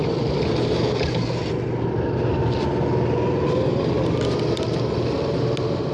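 Steady, loud running noise of a motor vehicle with a low hum, and a faint tone that slowly rises in pitch partway through.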